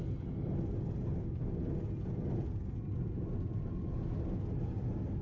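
Steady low rumble and wind noise of a moving diesel locomotive, picked up by a camera mounted outside the cab window.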